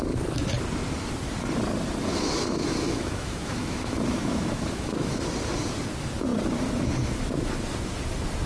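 Domestic tuxedo cat purring close to the microphone, a steady low rumble with stronger pulses every second or so.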